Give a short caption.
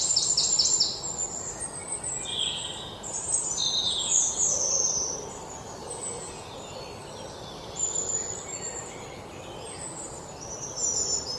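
Many small birds chirping and singing, with short high calls and a few quick rattling trills, over a low steady hiss.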